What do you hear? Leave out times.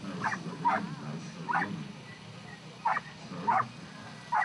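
A border collie barking in short, sharp barks, about seven of them at irregular intervals.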